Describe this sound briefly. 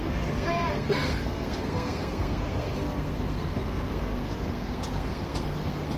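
Steady low outdoor rumble of distant city traffic and wind.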